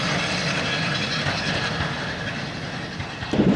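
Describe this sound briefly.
GWR steam railmotor No. 93 running past.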